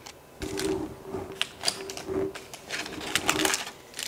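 Foil-wrapped trading card packs being shuffled and handled in their cardboard box: quiet crinkles and light tapping clicks.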